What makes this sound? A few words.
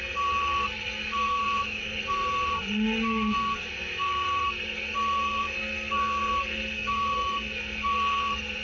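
garbage truck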